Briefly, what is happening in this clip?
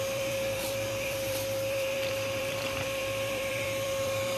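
Vacuum cleaner motor running steadily with a high whine, its hose sucking up small debris from carpet.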